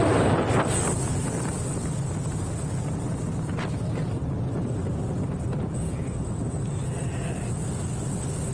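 Steady drone of a light aircraft's engine and rushing air heard inside the cabin with the jump door open, with a thin steady high whine over it. A couple of faint knocks as jumpers shift toward the door.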